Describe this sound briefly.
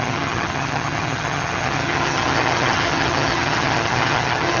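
JCB 8014 CTS mini excavator's diesel engine running steadily while the machine digs, with a constant low hum.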